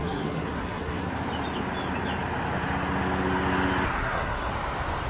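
A steady low motor hum with a few faint, short high bird chirps over it. About four seconds in it gives way to wind rumbling on the microphone.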